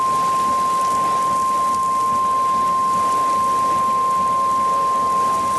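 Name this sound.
alarm tone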